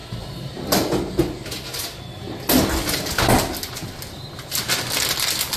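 Crinkling and rustling of packaging as more shredded Parmesan cheese is sprinkled over penne pasta in a pot. A few sharper clicks come about a half and two and a half seconds in, and the crinkling becomes dense and busy over the last second and a half.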